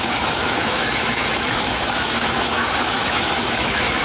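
Pot of liquid simmering with Cornish hens in it, a steady, even bubbling.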